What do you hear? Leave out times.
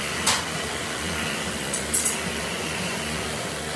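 A steady machine hum with scattered metallic clinks and knocks as shovels and steel moulding flasks are handled on a concrete floor in a sand-casting foundry.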